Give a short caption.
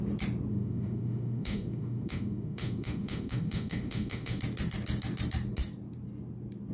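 Sharp metal clicks from a miniature keychain stiletto switchblade being worked: a few single clicks.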